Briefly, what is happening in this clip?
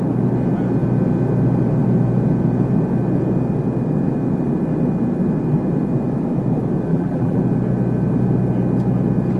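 Steady cabin drone of a turboprop airliner in flight: engines and propellers running with a low hum and rush of air, plus two faint, steady high tones above it.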